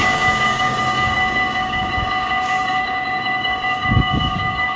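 Dutch level-crossing warning bells ringing in a rapid, steady clatter as the half-barriers lower: the crossing's signal that a train is approaching. A brief low thump about four seconds in.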